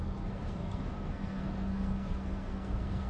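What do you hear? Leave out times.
Downtown street ambience: a steady low engine and traffic hum.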